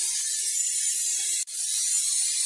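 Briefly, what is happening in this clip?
Angle grinder sharpening the steel knife blade on the flywheel of a chaff cutter: a loud, steady, high grinding hiss of the disc on metal.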